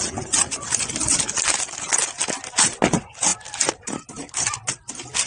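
Thin plastic kit packaging crackling and rustling as bagged plastic runners are cut open and unwrapped, with a dense run of irregular crinkles and clicks, loudest a little after the middle.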